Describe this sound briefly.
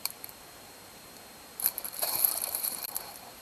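Clear plastic packaging of a diamond painting canvas crinkling as it is handled and turned over, in two spells.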